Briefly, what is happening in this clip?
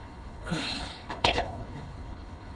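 Hands working among the wires and hoses of a truck's engine bay.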